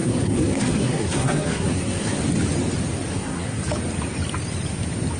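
Water sloshing and dripping as a fishing net is lifted out of swamp water by a man wading in it, with a handful of sharp drips and splashes over a steady low rumble.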